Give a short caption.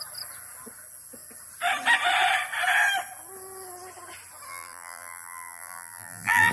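Cockerels crowing, three crows in turn.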